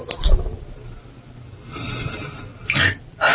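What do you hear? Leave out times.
An eyeshadow palette being handled, with light clicks and a short rustle.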